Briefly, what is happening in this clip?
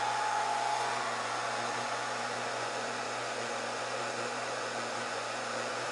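Scotle IR360 rework station running its preheat stage, with a steady blowing hum from its hot-air heater blower and fans.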